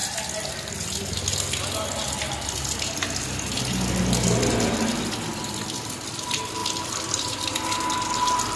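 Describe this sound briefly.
Water trickling and dripping down the wires of a birdcage.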